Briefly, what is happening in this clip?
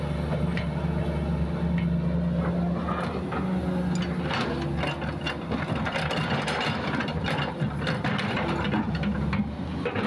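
Hitachi hydraulic excavator's diesel engine running steadily under working load. Scattered cracks and scrapes come from the bucket as it digs soil and drops it into a dump truck bed.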